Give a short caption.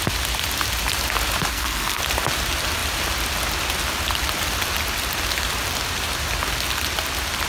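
Steady light patter of rain in woodland, with a few sharp clicks and taps scattered through it.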